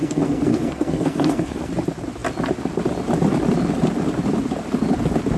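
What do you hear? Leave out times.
Cherry tomatoes poured from a plastic bucket into a cardboard box: a dense, continuous patter of small fruit tumbling and knocking against the cardboard and each other.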